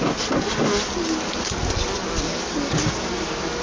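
Honeybee colony buzzing in an open hive, a steady low hum, with a few light clicks from handling.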